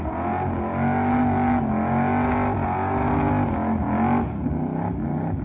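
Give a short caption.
Chevrolet Express van's engine revving hard during a tyre-smoking burnout, its pitch rising and falling as the throttle is worked.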